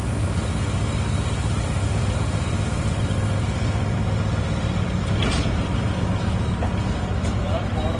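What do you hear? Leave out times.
General Electric AGE-30 diesel-electric locomotive engine working as the train pulls away, a deep, steady chugging.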